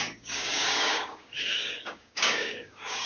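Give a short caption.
A man breathing hard through a set of chin-ups: a quick, uneven run of short forced exhalations.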